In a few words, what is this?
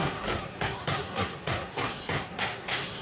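paintbrush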